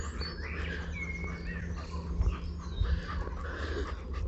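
Wild birds singing and chirping, a mix of short high whistles and chirps, over a low steady background hum.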